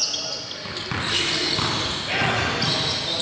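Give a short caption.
Basketball game sounds in an echoing gym: the ball bouncing on the hardwood floor and players' indistinct voices.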